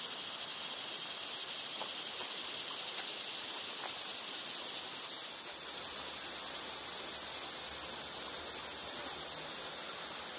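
Steady high-pitched insect chorus with a fine, fast pulse. A faint low rumble joins about halfway through.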